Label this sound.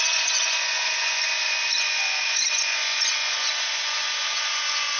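power tool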